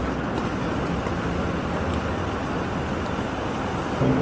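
Steady city street traffic noise: a continuous low rumble with a hiss over it.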